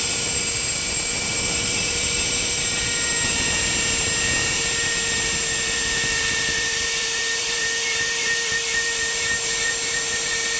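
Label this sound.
CNC router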